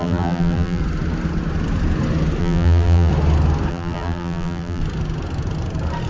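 A motor vehicle engine running with a low, steady hum that slowly fades, and a brief louder sound near the end.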